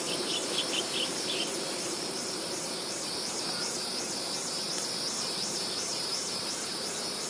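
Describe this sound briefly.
Insects calling steadily in a rapid high pulsing trill with a steady high whine above it, over a constant background hum.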